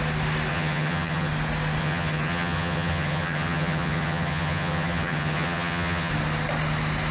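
Fire engine's pump engine running at steady revs: a constant low drone that holds one pitch, with an even hiss over it.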